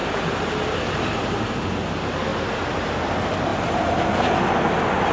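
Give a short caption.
A train approaching with a steady rumble.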